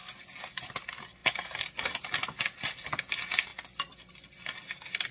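Crinkling of a bag of pickling and canning salt handled in plastic-gloved hands, with salt pouring into a bowl: irregular crackles and ticks throughout.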